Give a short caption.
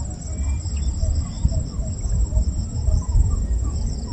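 Insects chirring steadily in a high, pulsing tone, with wind rumbling on the microphone.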